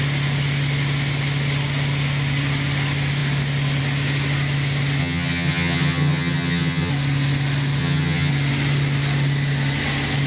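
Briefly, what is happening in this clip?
Malibu ski boat's inboard engine running steadily under way, with the rush of wake and spray.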